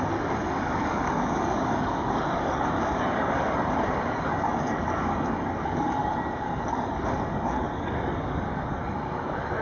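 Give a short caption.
Articulated low-floor trams and road traffic passing on a city street, with wind rumbling on the microphone.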